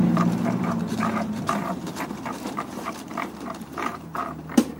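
Snapper Hi Vac push mower being wheeled over cracked asphalt, its wheels and frame rattling in a run of irregular clicks and knocks, with one sharp click near the end. A low steady hum fades out in the first two seconds.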